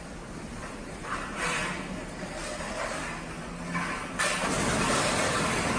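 Heavy truck engine running under load while a cable hauls an overturned box truck upright, with a few short surges in the first four seconds. About four and a half seconds in comes a sudden, loud, sustained rush of noise as the truck drops back onto its wheels.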